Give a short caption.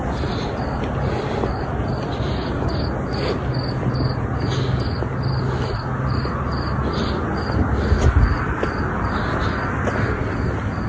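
Crickets chirping in a steady repeating rhythm.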